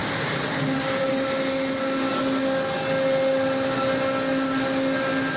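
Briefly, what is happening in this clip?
Plastic injection moulding machines running: a loud, steady machine drone with a fixed hum of several tones over a constant rush of noise.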